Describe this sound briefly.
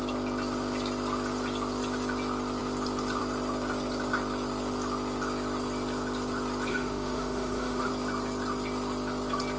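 Philips EP1200 automatic coffee machine running its rinse cycle: the water pump hums steadily while hot water runs from the spout into a glass, with light splashing and dripping.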